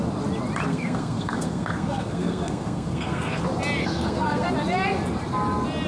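Open-air field ambience of players' voices calling out at a distance, with scattered short, high-pitched calls over a steady low murmur.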